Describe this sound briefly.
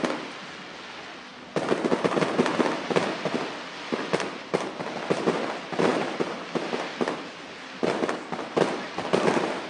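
Aerial fireworks going off.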